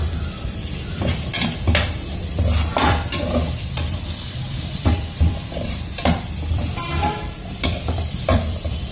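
A perforated metal spatula scraping and knocking against a metal pan as diced carrot, beans and capsicum are stir-fried in oil, about ten irregular strokes over a faint sizzle.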